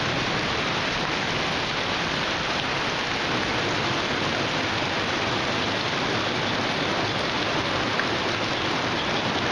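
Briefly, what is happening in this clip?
Small hail falling thick and steady, a dense even hiss of ice pellets hitting the ground.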